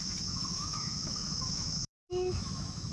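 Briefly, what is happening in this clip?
Steady high-pitched drone of insects.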